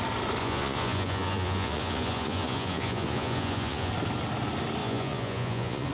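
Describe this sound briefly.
Yamaha Mio Aerox S 155 scooter's single-cylinder engine running while riding, its pitch and level rising and falling with the throttle, over wind and road noise.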